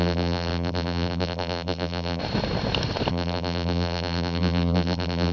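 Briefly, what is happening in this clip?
Wind buffeting the microphone in uneven low gusts, over the steady hiss of homemade wax-and-wood-chip fire starters burning in a tin-can stove under a pot of water.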